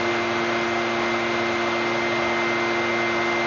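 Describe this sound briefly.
Echo backpack leaf blower's two-stroke engine running at a steady speed: a constant rush of air with a steady hum and a thin high tone over it.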